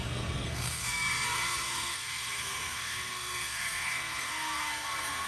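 Circular saw starting up, then cutting steadily through a wooden rafter board, the blade biting into the wood about half a second in and running through it without a break.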